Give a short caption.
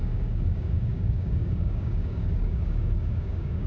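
Steady low rumble of a car's engine and tyres on the road, heard from inside the moving car's cabin.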